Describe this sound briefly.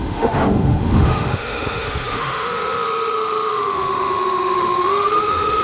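FPV quadcopter's brushless motors and propellers whining, the pitch rising and falling with the throttle.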